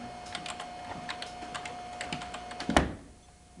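Irregular clicking of typing on a computer keyboard over a faint steady whine, ended by a single thump about three seconds in.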